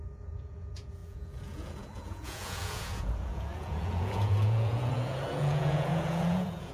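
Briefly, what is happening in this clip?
Volvo FE Electric, a three-axle battery-electric truck, driving past and accelerating away.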